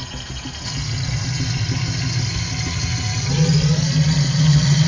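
Crocodile hissing with a deep, rumbling growl. It builds from about a second in and is loudest near the end.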